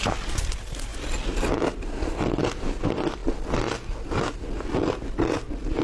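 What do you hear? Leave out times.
Shaved ice being bitten and chewed.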